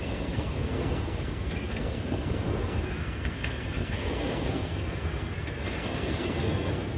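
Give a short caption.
A freight train of empty intermodal well cars rolling past close by.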